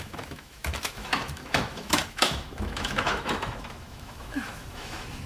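A quick, irregular flurry of knocks, clicks and low thumps, thickest between about a half and three and a half seconds in, then dying down.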